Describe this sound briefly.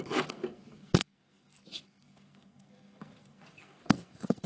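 Close handling noise while screws are fitted into the stand's panel.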